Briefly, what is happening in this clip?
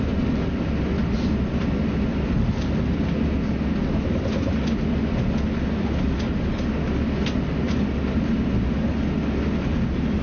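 Cabin noise of an Airbus A350-900 taxiing: a steady low rumble.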